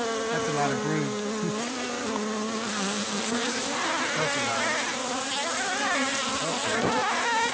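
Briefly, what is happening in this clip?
Honeybees buzzing around an opened hive, individual bees flying close by with their pitch wavering up and down.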